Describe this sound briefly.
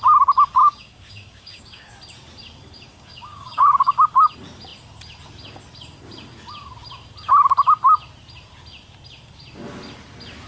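Female zebra dove calling to a male.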